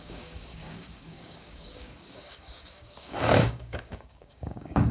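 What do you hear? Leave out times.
Continuous rubbing and scratching on a writing surface.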